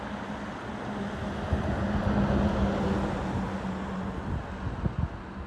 Soundscapes > Urban
City bus engine and passenger transport vehicle. Low-frequency diesel engine rumble. Air-brake hiss during stopping, subtle vibrations from the chassis, tire noise rolling over asphalt. Occasional mechanical rattling and distant urban ambience such as traffic and wind. Recorded on iPhone 15 in Tampere. Recorded on iPhone 15 outdoors at a city bus stop on a busy urban street. Used for study project purposes.
bus, transportation, vehicle